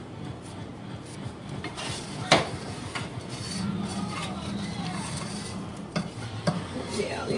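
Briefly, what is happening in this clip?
Spoons scraping and clinking against a saucepan as thickened praline candy is scooped out and dropped by spoonfuls. The clinks come irregularly.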